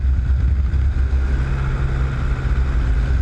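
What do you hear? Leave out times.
Small single-engine propeller airplane in flight, heard from inside the cabin: a steady, loud engine and propeller drone with rushing air noise.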